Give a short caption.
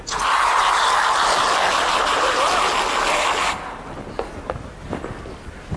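An aerosol can spraying foam into a plunger cup.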